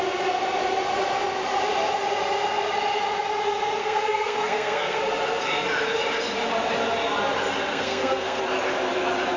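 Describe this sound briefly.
Electric train motor whine: several tones that climb slowly and steadily in pitch as the train picks up speed.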